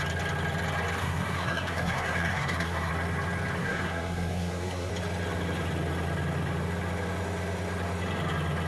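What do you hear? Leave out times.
Skid-steer loader engine running steadily at high throttle, driving a stump grinder attachment whose spinning cutting wheel chews into a tree stump and the soil around it. It is a loud, constant hum with little change.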